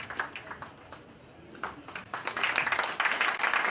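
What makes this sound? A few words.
applause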